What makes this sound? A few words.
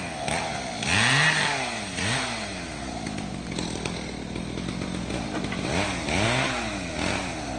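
diesel engine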